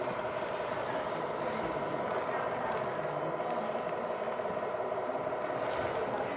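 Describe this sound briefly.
Radio-controlled Caterpillar 980F scale wheel loader running steadily as it lifts a full bucket of pellets and tips it into a model haul truck: a steady hum of several tones with a few light rattles. Voices chatter in the background.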